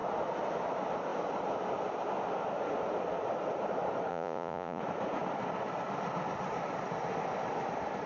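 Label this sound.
steam train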